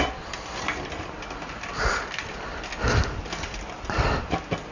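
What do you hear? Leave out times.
Short knocks and clatters from a flimsy laptop lap tray being shifted around on a lap in bed, with a few short huffs of breath between them.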